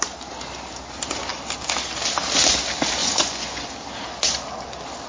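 Rustling and crackling of moss, twigs and leaf litter as a hand searches through ground cover, with a handful of sharp snaps or clicks, the loudest near the middle.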